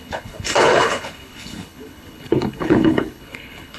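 Toiletry bottles being handled and set down: a brief clatter about a second in, then a few light knocks and clicks near three seconds.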